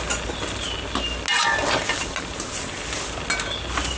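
Metal ladle stirring braised pork and boiled eggs in a metal pot, clinking against the pot a few times, the loudest clink about one and a half seconds in, over a faint simmer.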